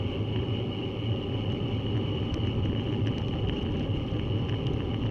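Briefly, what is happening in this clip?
Bicycle descending a rough, patchy lane: a steady rumble of tyres on the road surface.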